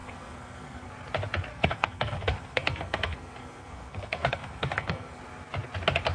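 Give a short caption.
Typing on a computer keyboard: quick runs of keystroke clicks in four or so bursts, with short pauses between them.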